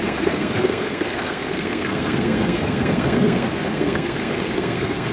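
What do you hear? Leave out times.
A small rocky forest creek running, a steady rush and trickle of water.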